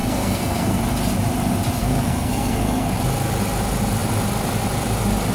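A small engine running steadily at idle, a constant low hum.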